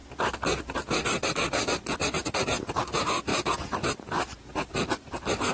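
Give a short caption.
Pen nib scratching on paper in quick short strokes while writing Korean by hand.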